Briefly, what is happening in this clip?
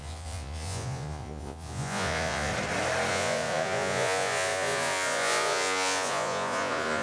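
Drag race car at the starting line with its engine running low and steady.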